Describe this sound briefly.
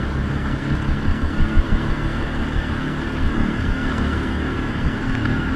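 ATV engine running under way, its note dropping and climbing again a few times as the throttle changes.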